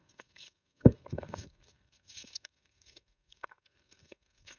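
A knock about a second in, then scattered rustling and crinkling as gift packaging and items are handled.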